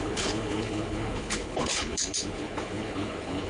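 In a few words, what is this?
clicks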